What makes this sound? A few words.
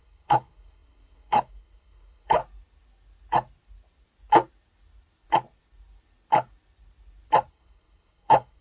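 clock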